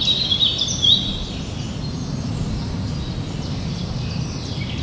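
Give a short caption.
Woodland ambience.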